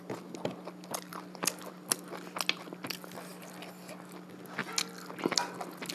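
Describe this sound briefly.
Close-up eating sounds of a person chewing duck curry and rice: many small irregular wet clicks and crunches from the mouth, over a faint steady hum.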